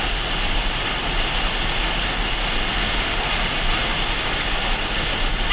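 Whitewater rapids rushing and splashing around an inflatable raft, a steady dense rush of churning water with no let-up.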